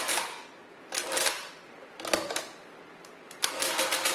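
Madas Portable 12e electric mechanical calculator clattering in several bursts of rapid mechanical clicks as its motor drives repeated subtraction cycles in a division. Shorter clunks come from the correction and carriage-shift steps between the runs. The longest burst comes past the middle and lasts over a second.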